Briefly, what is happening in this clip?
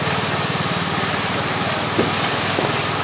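A steady low mechanical hum with a fast flutter.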